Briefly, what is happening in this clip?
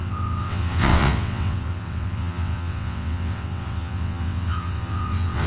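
Caterpillar tracked excavator's diesel engine running steadily under load as its bucket tears into a wooden barn, with repeated sharp cracks and crashes of breaking timber.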